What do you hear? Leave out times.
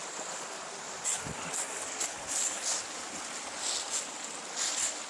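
Shallow stream running over rocks, with irregular sharp clicks of footsteps on loose stones.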